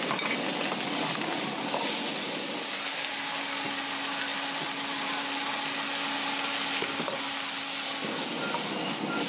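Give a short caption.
Bean sprouts, egg and carrot sizzling in a wok over a gas flame, stirred and tossed with a metal ladle that clicks and scrapes against the wok.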